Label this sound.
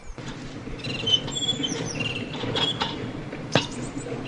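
songbird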